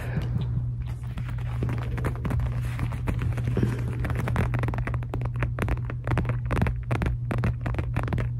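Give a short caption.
Fingers rubbing, scratching and flexing a black leather wallet close to the microphone: a dense, irregular run of small scratches and creaks, over a steady low hum.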